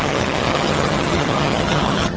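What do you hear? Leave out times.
Austin Champ's engine running under way over rough ground, its note rising and falling with the throttle, with wind buffeting the microphone.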